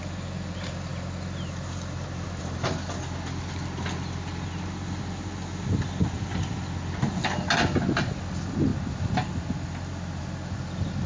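JCB 3DX backhoe loader's diesel engine running steadily while it loads earth. From about halfway, a string of irregular clanks and scraping as the bucket digs into the pile of soil.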